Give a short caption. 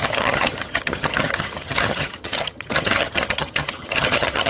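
A Sealed Air Mail Lite padded mailer crinkling and crackling as it is handled.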